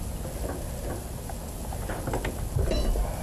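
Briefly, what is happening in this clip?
A few light, scattered clicks and taps from a hand working at the intake manifold bolts of a Kubota tractor's diesel engine.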